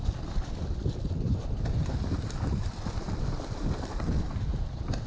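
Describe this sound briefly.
Wind buffeting the action camera's microphone as a mountain bike rides a muddy, leaf-covered trail, over the steady rumble of tyres on wet dirt.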